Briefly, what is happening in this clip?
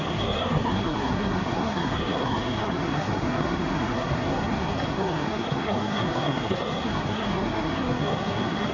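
JR West 223 series electric train running steadily at speed, heard from the driving cab: a continuous rumble of wheels and running gear on the rails, with a faint steady high whine.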